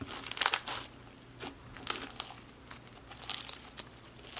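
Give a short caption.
Floam slime packed with foam beads being squished and pressed by hand: irregular clicky crackling and bubble pops, coming in clusters throughout.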